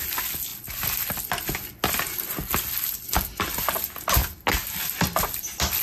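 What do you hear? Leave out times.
Raw lamb chunks coated in flour being tossed and mixed by hand in a tray.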